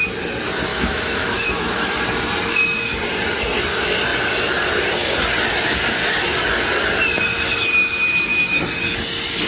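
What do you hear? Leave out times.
Vacuum cleaner running steadily, its hose sucking gunk and debris out of a car's rain well.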